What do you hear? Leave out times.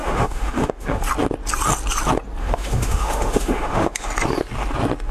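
Close-miked, dense, irregular crunching of mouthfuls of shaved ice being chewed, mixed with a metal spoon scraping ice from a glass bowl.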